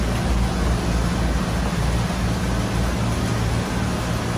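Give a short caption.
Wind buffeting the microphone, making a steady but uneven low rumble with a faint hiss above it.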